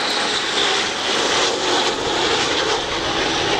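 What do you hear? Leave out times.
F-15E Strike Eagle's twin jet engines on final approach to land: a high whine over a steady rush of jet noise, growing louder as the jet nears.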